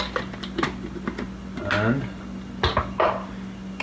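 A run of separate clinks and knocks from a small glass blender cup and its plastic blade base being handled on a wooden chopping board, the loudest knock about three seconds in. A brief voiced sound from the cook comes about halfway through.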